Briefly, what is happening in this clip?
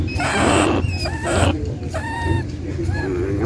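Several short animal calls that rise and fall in pitch, mixed with scraping and rattling noise around wire-mesh cage traps.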